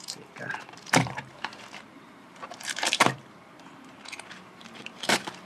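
Brown paper and packing tape being slit and torn open with a knife blade: a few short, sharp scraping and ripping strokes, about three, with the paper rustling between them.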